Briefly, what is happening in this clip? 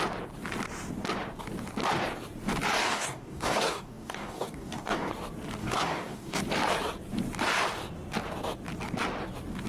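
Handfuls of gritty sand-cement mix crumbling and pouring down into a plastic basin.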